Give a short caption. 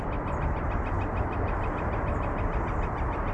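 Outdoor ambience.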